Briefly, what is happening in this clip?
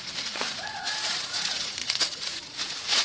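Plastic bubble wrap crinkling and crackling as it is pulled off and unwrapped by hand.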